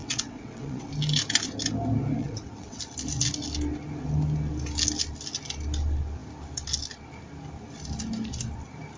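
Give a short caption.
A small knife slices through a bunch of fresh parsley held in the hand, making a run of short, crisp cuts at an irregular pace, with soft low bumps from handling.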